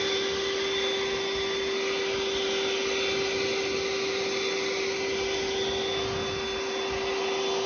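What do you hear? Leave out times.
A small motor runs with a steady whine.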